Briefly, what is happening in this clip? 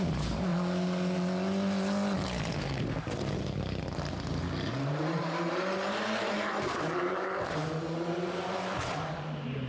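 Rally car engines revving hard through the gears, their pitch climbing and dropping again and again, with tyre squeal.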